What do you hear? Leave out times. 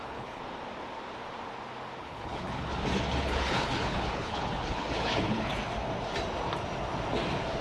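Freight train of loaded flatcars rolling past at low speed behind red diesel locomotives.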